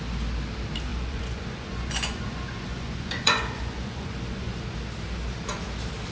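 A few sharp metallic clinks of a steel wrench against the bolts and housing of a mini tiller's water pump as it is bolted on, the loudest about three and a half seconds in with a short ring, over a steady low hum.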